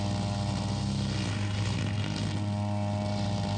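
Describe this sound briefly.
Backpack petrol brush cutter's engine running steadily at working speed while its blade cuts grass.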